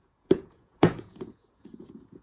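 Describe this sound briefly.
Clip-lock plastic food container being opened by hand: a few sharp snaps of the latch tabs unclipping.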